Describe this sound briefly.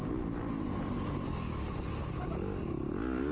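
Dirt bike engine ridden hard on a woods race trail, its pitch climbing and dropping over and over as the rider works the throttle and gears.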